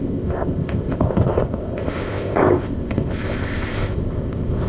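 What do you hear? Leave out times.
Plastic toy rock-crawler truck handled and pushed about on a wooden table: scattered knocks, clicks and rubbing.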